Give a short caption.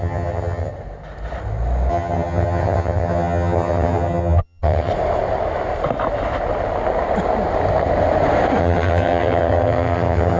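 Range Rover SUV's engine running as it drives on a dirt track, revving up in several short pulls over a steady low rumble.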